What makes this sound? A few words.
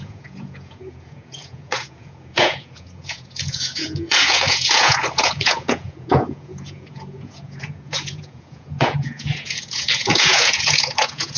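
card pack wrapper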